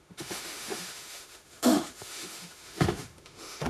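A man breathing out hard and straining while trying to get down a mouthful of dry bird seed. He gives a short grunt about two seconds in, and there are a couple of short clicks near the end.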